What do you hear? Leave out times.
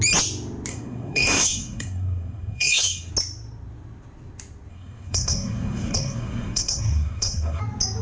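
Masked lovebird calling: a few sharp single shrieks.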